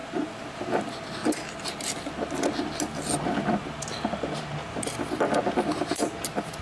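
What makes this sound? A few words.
metal tool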